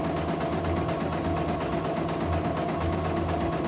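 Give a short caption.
CNY E900 computerized embroidery machine stitching a design in steady operation, running smoothly without trouble.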